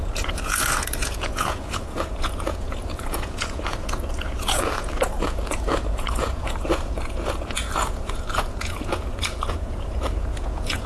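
Chewing and biting through crispy fried galunggong (round scad): a continuous run of small, irregular crunches, with louder crunches about half a second in and about four and a half seconds in.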